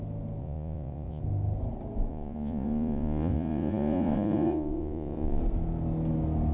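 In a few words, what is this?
car engine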